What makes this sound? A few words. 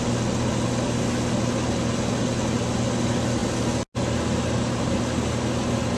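fan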